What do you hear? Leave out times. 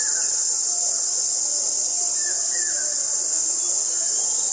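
Steady high-pitched drone of insects such as crickets.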